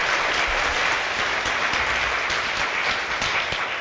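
Audience applauding, a dense patter of many hands clapping that thins and dies away near the end.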